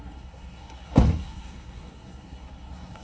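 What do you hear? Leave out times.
Pickup truck engine idling with a steady low hum.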